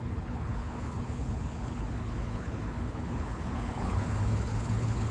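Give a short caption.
Outdoor road-traffic background.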